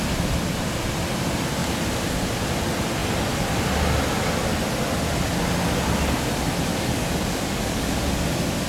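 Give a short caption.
A steady, even rushing noise outdoors.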